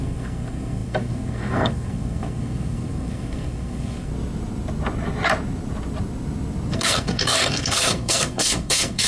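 Screwdriver working against plastic dashboard trim: a single sharp click a little past halfway, then a fast run of rasping scrapes, about four a second, near the end.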